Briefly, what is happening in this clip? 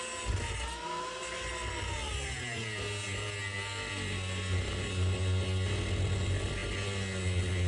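Milwaukee M18 Fuel brushless cordless angle grinder with a cut-off wheel, cutting through a steel brake push rod.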